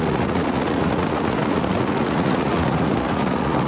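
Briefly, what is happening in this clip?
Aerial fireworks display, many shells bursting and crackling in quick, overlapping succession.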